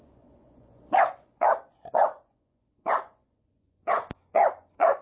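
Bernese mountain dog puppy barking: seven short barks starting about a second in, three in quick succession, then a pause, then four more.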